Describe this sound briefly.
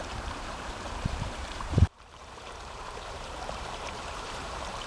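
Pirita River rushing steadily over a shallow, stony riffle. The sound breaks off and resumes abruptly several times, and there are a few sharp knocks.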